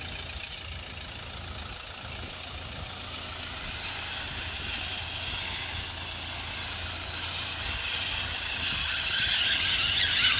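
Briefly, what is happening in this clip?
Small hatchback's engine running at low speed while the car maneuvers slowly into a parking space, heard from outside the car as a steady low hum.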